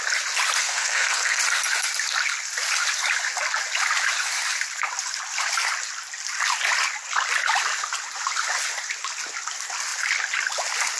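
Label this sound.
lapping water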